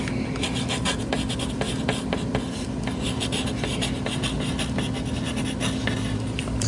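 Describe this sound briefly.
Pencil writing and sketching on paper: short scratchy strokes of the graphite point, soft and close. A faint steady low hum runs underneath.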